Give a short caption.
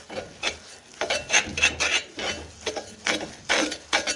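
Metal fork scraping and stirring grainy sugar and honey against the bottom of a pot, a rasping in quick, uneven strokes with a few short lulls. The sugar is only just starting to melt, so it is still gritty under the fork.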